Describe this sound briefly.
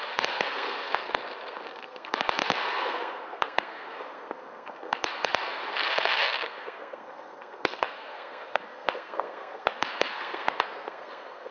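Aerial fireworks bursting.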